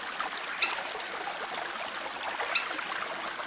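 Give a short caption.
Steady rush of a stream.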